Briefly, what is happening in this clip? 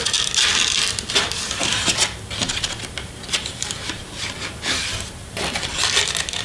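White cardstock rustling and rubbing under the hands as pieces of a paper box letter are pressed and fitted together, in irregular scuffs with a few light taps.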